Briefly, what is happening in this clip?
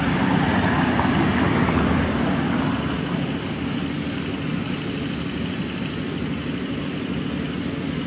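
Road traffic: motor vehicle engines running steadily, swelling louder several times as vehicles pass by.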